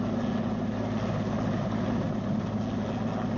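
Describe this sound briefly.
Helicopter hovering with an underslung load on a long line: a loud, steady rotor and turbine sound with a constant low hum.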